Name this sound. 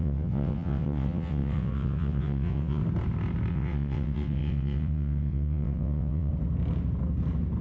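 ATV engine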